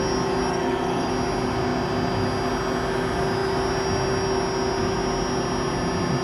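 Steady whir and hum of powered-up machinery, with a few constant tones over it and no change in level.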